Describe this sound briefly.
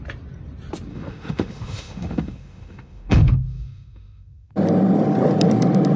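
Car door handling: a few clicks and knocks as the door is opened.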